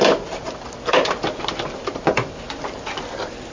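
Plastic knocks and clicks of a front-load washer's new drain pump being worked up into its mounting under the tub by hand, with three louder knocks about a second apart.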